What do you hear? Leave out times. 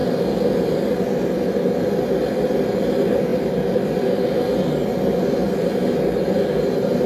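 Forge running with a steady, unbroken rushing noise while a knife blade heats inside it, waiting for the steel's tip and heel to reach non-magnetic temperature before the oil quench.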